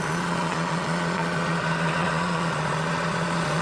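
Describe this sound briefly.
2004 John Deere 160C LC excavator's diesel engine running steadily while the boom and bucket are worked. Several brief louder bursts of noise break through.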